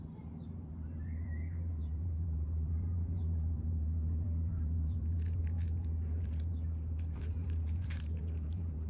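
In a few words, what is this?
motor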